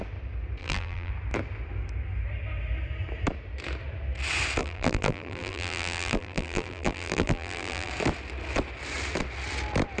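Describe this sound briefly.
Fireworks display.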